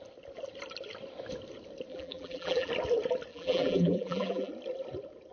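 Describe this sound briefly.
Muffled water sloshing and gurgling picked up by a camera held underwater in shallow sea, over a steady hum.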